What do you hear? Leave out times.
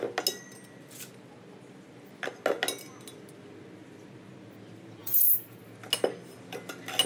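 Steel ruler and square clinking and tapping against a steel box-section pole and the plywood board it lies on: scattered sharp metallic knocks.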